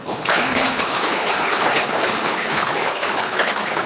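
Applause from a small crowd of seated guests, breaking out about half a second in and going on steadily as many hands clap.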